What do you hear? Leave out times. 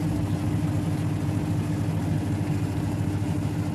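Mademsa Fuzzy Logic top-loading washing machine in its spin cycle: the motor and spinning drum give a loud, steady hum.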